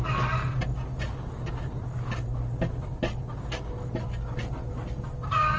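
Two short chicken calls, one near the start and one near the end, over a shovel scraping and striking into dirt in scattered short clicks, with a steady low hum underneath.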